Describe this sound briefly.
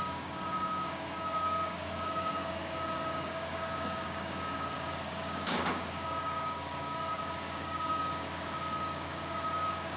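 Heavy-haulage truck's diesel engine running steadily with a warning beeper pulsing rapidly and evenly over it as the low-loader carrying the excavator moves at a crawl.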